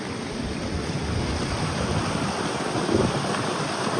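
Seawater from the waves spilling over a rock ledge and churning into a rock pool: a steady rush of foaming water that swells for a few seconds after the middle.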